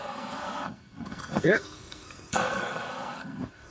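Handheld propane torch flame burning with a steady hiss, dropping out briefly about a second in and coming back louder about halfway through.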